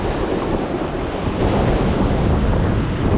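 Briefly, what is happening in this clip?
Wind buffeting the microphone over the steady wash of sea waves on the shore.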